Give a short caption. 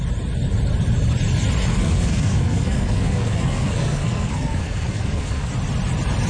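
Wind rumbling on an action camera's microphone over surf washing across sand, the wash swelling several times as waves run in.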